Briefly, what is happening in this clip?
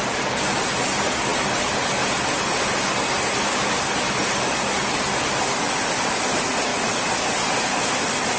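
Paper cup production line machinery running at speed: a steady, dense mechanical noise with a low hum underneath.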